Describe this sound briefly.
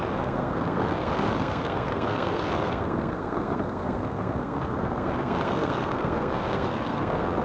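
Steady rush of airflow over the microphone of a keychain camera mounted on a Radian RC glider in flight, with no motor tone.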